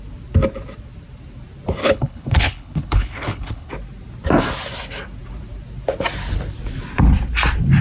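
Handling sounds of an Apple Magic Keyboard for iPad Pro being folded open: soft rubbing of its cover and several light taps and clicks, with a sharper knock near the end as it comes to rest on the desk.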